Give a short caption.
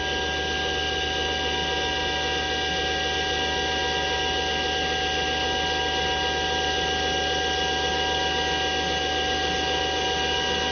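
CNC milling machine spindle driving a 1/4-inch three-flute solid carbide helical end mill as it slowly feeds down and cuts into a bore in a metal part.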